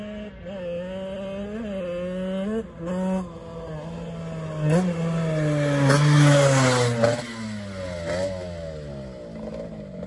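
1980 Gilera 125 twin-cylinder two-stroke motocross bike at full throttle, revving up and snapping up through the gears several times. It is loudest as it passes close by, then its pitch falls as it rides away.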